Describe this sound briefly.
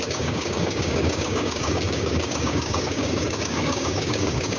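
Container freight train's loaded flat wagons rolling past at close range: the wheels running over the rails make a loud, steady rumble.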